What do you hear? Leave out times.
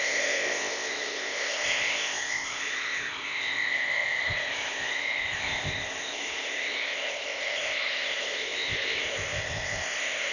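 Starq AWP 2.8 pressure washer with a foam cannon spraying car-wash foam: a loud hiss of spray over a steady motor hum.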